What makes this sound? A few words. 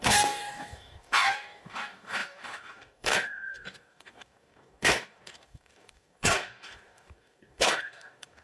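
pistol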